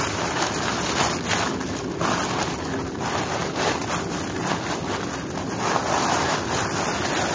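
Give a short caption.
Large plastic sheet rustling and crinkling as it is unfolded and spread out by hand, in surging swells of rustle.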